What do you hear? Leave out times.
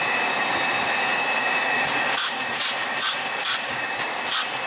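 Production-line machinery humming steadily with a faint whine.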